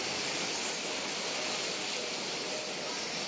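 Steady rushing noise of surf breaking and washing over a sandy beach, with wind buffeting the microphone.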